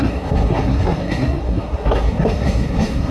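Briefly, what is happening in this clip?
Wheels of a moving passenger train coach clattering on the track, heard from the open doorway over a steady running rumble.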